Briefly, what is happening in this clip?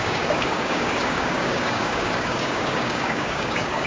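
Heavy rain falling steadily: a dense, even hiss of rain with scattered sharper drop ticks.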